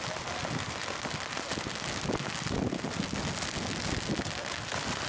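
Steady rain, a continuous hiss scattered with many small sharp ticks of drops striking close to the microphone.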